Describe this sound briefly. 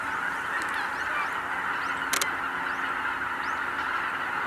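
A huge flock of greater white-fronted geese calling continuously in flight, hundreds of overlapping honks merging into one dense, steady chorus.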